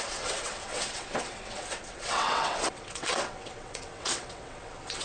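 A cardboard box of crackers being handled and rustled, with a few light knocks and two stretches of crinkling noise, one about halfway through and one near the end.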